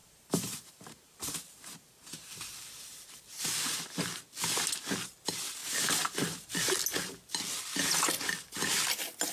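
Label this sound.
slime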